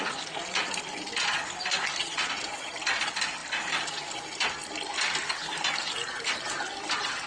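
Hand pump being worked by its lever, water gushing from the spout into a plastic bucket in surges, about one and a half a second, one with each stroke.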